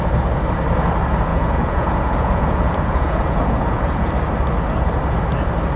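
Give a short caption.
British Rail Class 08 diesel-electric shunter's English Electric six-cylinder diesel engine running steadily at low revs, a deep even rumble with a faint steady whine above it.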